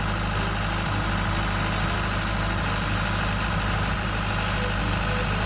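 Engine of a Tadano aerial work platform (skylift) truck idling steadily.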